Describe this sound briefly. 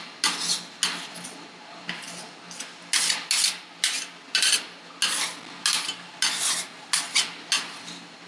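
Metal spatulas chopping and tapping on a steel ice cream cold plate, working the base into rolled ice cream.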